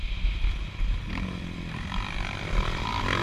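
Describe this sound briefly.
A motocross bike's engine, heard from on board, revving hard and rising and falling in pitch over and over as the rider accelerates and shifts gears.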